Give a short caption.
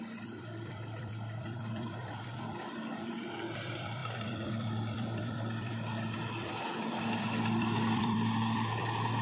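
Kubota combine harvester running while it cuts rice: a steady engine hum with the whir of the cutting and threshing machinery, growing louder as the machine comes close.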